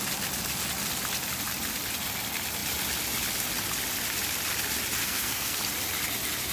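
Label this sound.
fountain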